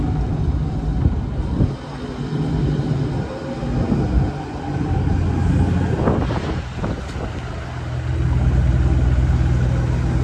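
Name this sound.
forklift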